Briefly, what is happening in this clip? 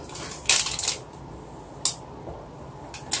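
A green plastic drinking bottle being lifted and drunk from.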